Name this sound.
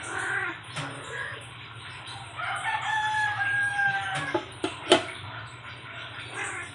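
rooster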